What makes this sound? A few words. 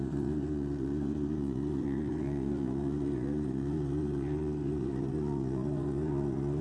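motorcycle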